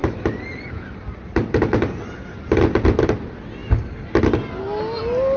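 Fireworks bursting overhead: clusters of sharp bangs and crackles about every second or so. About four and a half seconds in, a long pitched tone rises and then holds under the bangs.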